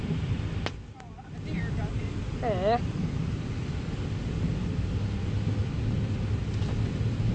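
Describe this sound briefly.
Steady road and rain noise inside a vehicle's cabin while driving on a wet highway in heavy rain, with a low engine hum.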